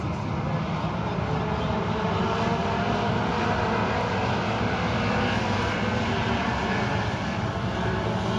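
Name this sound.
race car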